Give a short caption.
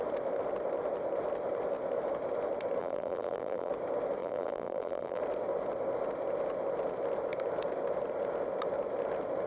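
Steady mechanical hum of a locomotive heard from inside its cab, with a few sharp clicks.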